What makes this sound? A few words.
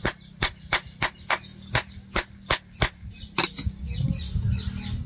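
hammer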